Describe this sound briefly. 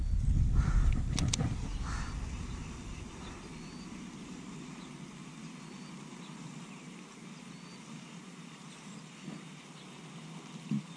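A baitcasting rod and reel being cast and retrieved.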